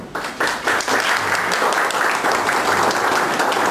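Audience applauding in a hall. Claps start about half a second in and build within a second to a steady round of applause.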